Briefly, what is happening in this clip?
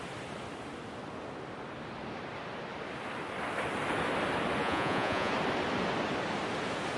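Ocean surf breaking on a sandy beach.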